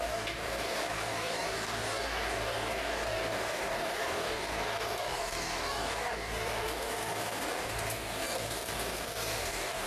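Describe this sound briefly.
Brand-new Shark upright vacuum cleaner switched on and running.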